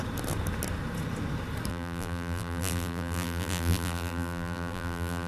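Steady low rumble of a car engine running, heard from inside the car, with scattered light clicks and taps over it.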